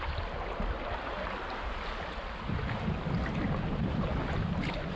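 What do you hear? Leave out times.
River water rushing and rippling along a canoe hull through a shallow gravel riffle, with wind rumbling on the microphone.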